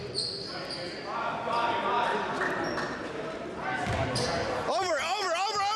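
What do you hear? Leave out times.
Basketball game sounds on a hardwood court: the ball bouncing, sneakers squeaking, and shouts from players and crowd, echoing in the gym.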